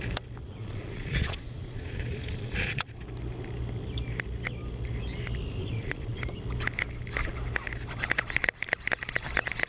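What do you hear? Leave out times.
Steady low rumble of wind on the microphone.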